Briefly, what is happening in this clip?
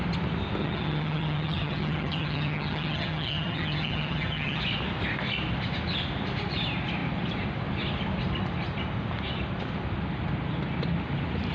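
Birds chirping in the trees, many short high calls scattered throughout, over a steady low hum.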